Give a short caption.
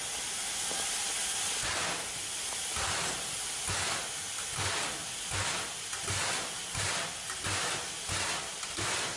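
The steam-driven air compressor (air pump) of a C11 steam locomotive working over a steady hiss of steam.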